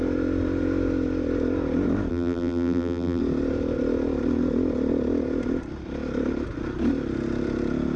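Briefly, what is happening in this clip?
Dirt bike engine running under way.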